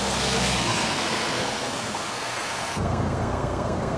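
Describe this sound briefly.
A car driving past on a wet, mud-covered road.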